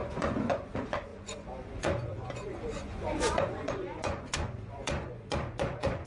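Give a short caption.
Chinese cleaver chopping marinated goose on a thick round wooden chopping block.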